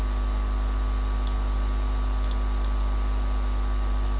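Several faint computer mouse clicks spread through the second half, over a steady low electrical hum and hiss.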